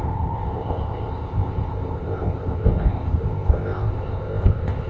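Yamanote Line electric commuter train running at speed, heard from the driver's cab: a steady low rumble of wheels on rail with a steady hum over it.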